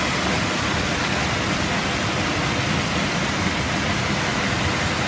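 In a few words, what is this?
river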